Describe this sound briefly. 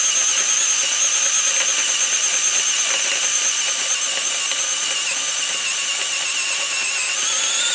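Handheld DeWalt power drill running a twist bit through 5/8-inch steel plate, a steady high whine as the bit cuts into the metal.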